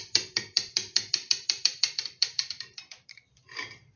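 Rapid, even light taps of metal on metal, about six a second, as a small steel rod is driven in to push out a wooden peg left inside a cast resin piece; the taps thin out and stop about three seconds in, followed by a brief scrape.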